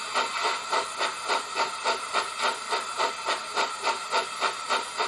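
Steam locomotive exhaust chuffs from the ESU LokSound 5 sound decoder in a 1:32 Gauge 1 model of a Prussian T3 tank engine, played through the model's small onboard loudspeaker. The chuffs come at a steady beat of about four to five a second, as the decoder's normal running sound at moderate speed.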